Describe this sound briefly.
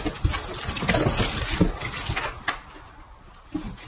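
Cardboard shipping box being opened by hand.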